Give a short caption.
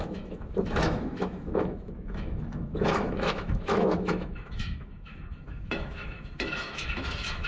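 Steel load chain clanking and rattling against a shipping container as it is handled for chaining down, mixed with footsteps and knocks on a steel rolling stair.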